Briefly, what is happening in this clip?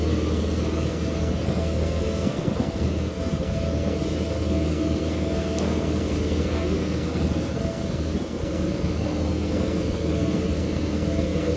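Water taxi's engine running steadily while the boat cruises: a constant low drone that holds one pitch.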